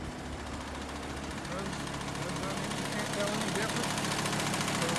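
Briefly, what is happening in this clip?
Mercedes-Benz diesel engine idling steadily while burning a blend of mostly used motor oil and diesel fuel.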